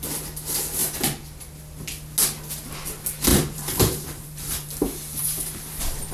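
Hands working at a cardboard box to open it: faint rustling broken by a handful of sharp snaps and clicks, the loudest a little past the middle.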